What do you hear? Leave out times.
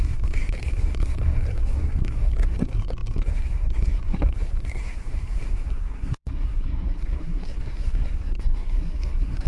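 Fiat Panda 4x4 driving slowly on a snowy, rutted track, heard from inside the cabin: a steady engine hum over a heavy low rumble of tyres and road.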